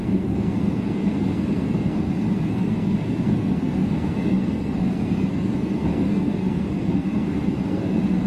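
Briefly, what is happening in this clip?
Steady low drone of a Boeing 777-300ER taxiing, heard inside the cabin: its GE90 jet engines at taxi power, with a rolling rumble.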